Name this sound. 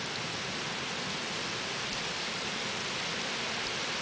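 rain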